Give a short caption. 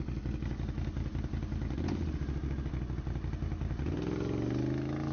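Can-Am ATV engine revving up and down in repeated surges as the quad crawls through thick brush and over rocks. Brush and branches crackle and scrape against the machine.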